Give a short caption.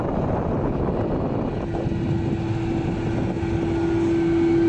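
A Krone BiG X 1100 self-propelled forage harvester and a Fendt tractor hauling a forage wagon run under load as they chop maize, making a dense, steady rumble.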